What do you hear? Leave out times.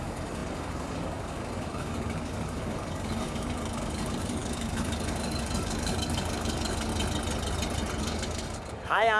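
1970 Plymouth Superbird's 440 cubic-inch V8 running at low speed as the car is driven slowly.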